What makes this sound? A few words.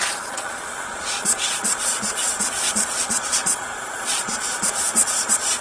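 hot air station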